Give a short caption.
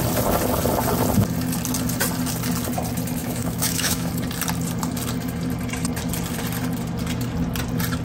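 A pot of soup bubbling on the stove under a steady low hum, with soft splashes and rustles as cabbage wedges are dropped into the broth.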